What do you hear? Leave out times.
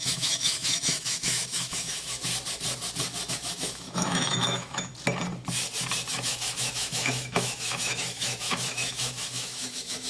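A hand file scraping back and forth over the rusty steel of an old pickaxe head in quick strokes.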